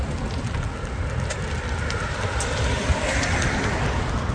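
Wind buffeting the microphone of a moving bicycle, with tyre noise and scattered light rattles as it rolls over a block-paved cycle path.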